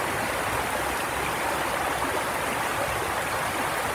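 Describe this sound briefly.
The Tanew river rushing steadily over small rocky rapids and low cascades.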